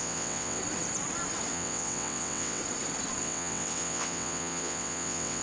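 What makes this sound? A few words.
insects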